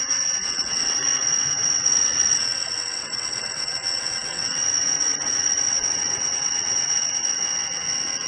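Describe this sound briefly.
Electric motor and propeller of an FPV model glider running at steady high power during the climb: a loud, high-pitched whine over wind rush, through the onboard camera's microphone.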